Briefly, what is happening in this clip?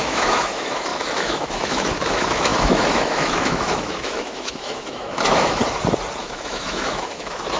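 Touring skis sliding and scraping over snow: a continuous hiss that rises and falls in loudness as the skier turns.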